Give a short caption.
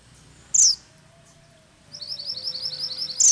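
Male minivet (mantenan gunung merah) singing.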